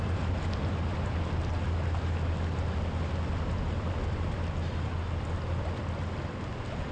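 A motorboat's engine running with a steady low drone that fades slowly, over an even hiss.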